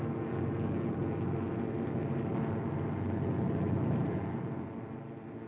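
A steady, low engine-like drone with a dense, even hum, fading away near the end.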